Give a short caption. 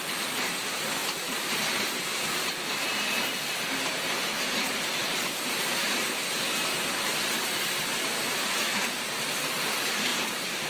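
Metal can production line running: conveyors and machinery carrying metal paint pails make a loud, steady mechanical clatter.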